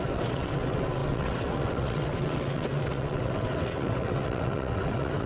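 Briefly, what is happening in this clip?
Steady, loud roar of street background noise from traffic and a food stall's burner, even throughout, with a few faint crinkles or clicks.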